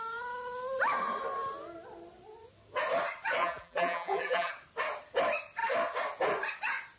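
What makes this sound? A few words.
dog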